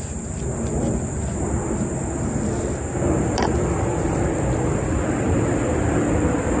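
Steady high-pitched insect drone over a low rumble, with one sharp click about halfway through.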